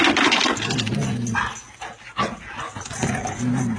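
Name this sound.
dog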